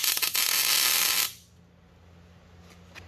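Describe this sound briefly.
MIG welder tack-welding steel support plates in place.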